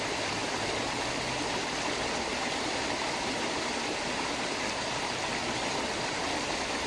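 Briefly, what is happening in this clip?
Running water: a steady, even rush with no breaks or changes.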